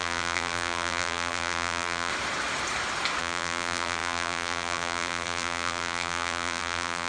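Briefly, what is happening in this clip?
Steady rain falling, an even hiss with scattered individual drops ticking.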